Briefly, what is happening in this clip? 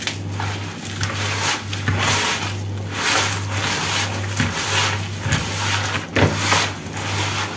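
Hands kneading a wet ground-meat köfte mixture in a plastic bowl: irregular soft squishes and pats, with a faint steady low hum underneath.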